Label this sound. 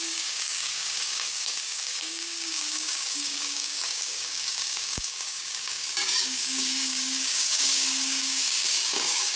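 frying food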